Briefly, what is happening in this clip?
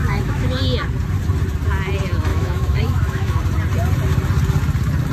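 Busy outdoor market ambience: a steady low rumble of passing motor traffic, with scattered voices of vendors and shoppers.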